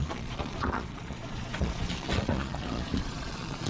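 Water sloshing against a boat's hull over a low steady rumble, with several sharp knocks and taps from a fish being handled on the deck.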